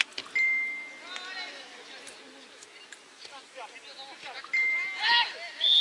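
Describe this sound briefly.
Players' and coaches' shouts across a football pitch, with several short steady whistle tones.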